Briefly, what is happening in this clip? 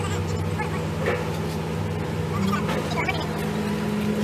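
Outdoor construction-site ambience: an engine running steadily with voices in the background.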